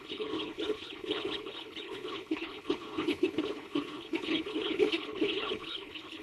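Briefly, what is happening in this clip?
Flashforge Creator 3D printer's stepper motors whining as the print head moves to lay down a layer, in short tones that jump in pitch with each change of direction.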